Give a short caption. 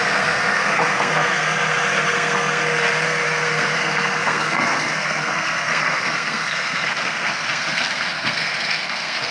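Farm tractor's diesel engine running steadily as it pulls a roller over tilled soil, growing fainter as the tractor drives away.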